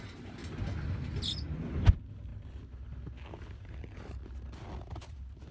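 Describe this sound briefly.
A shed's garage-style door being pulled down by hand.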